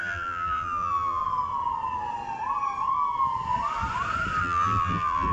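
Emergency siren winding down: its single tone falls slowly and steadily, jumps briefly back up twice about three and four seconds in, then keeps falling. A low rumbling noise runs underneath, stronger in the second half.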